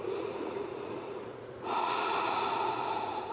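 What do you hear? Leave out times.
A woman breathing slowly and deeply while holding a yoga stretch: four soft breaths in and out.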